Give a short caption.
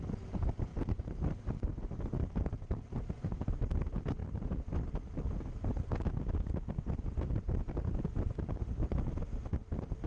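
Wind buffeting the microphone on a moving motorcycle at road speed, a steady low rumble of wind and road noise.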